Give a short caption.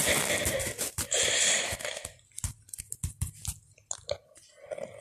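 Crackling, rustling handling noise close to a phone's microphone.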